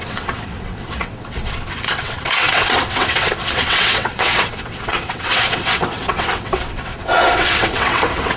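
Paper envelope being torn open and the letter pulled out and unfolded, in a string of rustling, crinkling paper sounds, the sharpest about two and a half seconds in.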